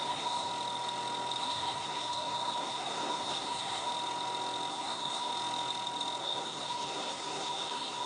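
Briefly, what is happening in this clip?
CNC milling machine spindle running steadily while a small end mill thread-mills a four-start worm into the blank, under a spray of coolant mist. A constant whine with an even hiss over it.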